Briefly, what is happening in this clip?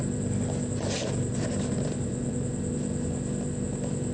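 Cardboard takeaway box being handled to open it.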